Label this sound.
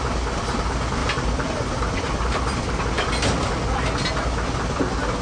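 steam locomotive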